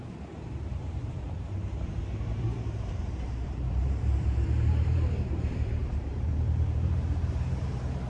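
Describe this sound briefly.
Busy city street traffic: car engines and tyres running past.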